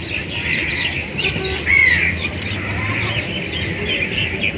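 Many birds chirping and calling together in a dense chorus, with one louder arched call about two seconds in.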